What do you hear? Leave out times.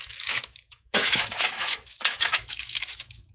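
Small metal screws clicking and rattling in a small cardboard box as it is opened and handled, with cardboard rustling; a dense, irregular clatter with brief pauses.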